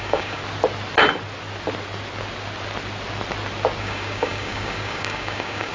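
Sparse light clinks and knocks of plates and spoons at a meal table, with one sharper knock about a second in, over a steady hiss and low hum.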